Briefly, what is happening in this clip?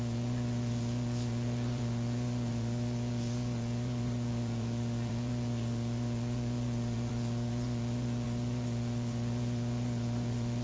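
Steady electrical mains hum in the audio system, a low buzz with a ladder of higher overtones over a faint hiss, unchanging throughout.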